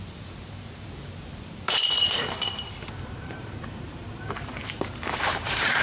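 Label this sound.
disc golf basket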